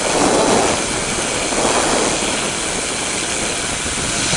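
Light aircraft's engine and propeller running at climb power, heard from inside the cockpit with wind rushing over the microphone; the noise swells a few times.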